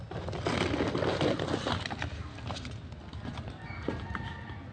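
Crackling, rustling noise for about two seconds, like dry material being handled or stepped through, followed by a few scattered clicks and one sharp click near the end.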